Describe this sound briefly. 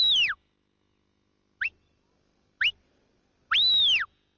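A sheepdog handler's whistle commands to a working sheepdog: about twenty separate sharp notes with gaps between them, some quick upward flicks and others longer notes that rise and fall.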